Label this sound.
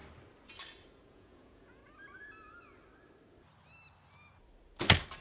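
bow and arrow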